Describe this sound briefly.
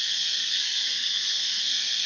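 Steady chorus of insects in the forest canopy: a dense, unbroken high-pitched hiss with a ringing band in it, holding an even level throughout.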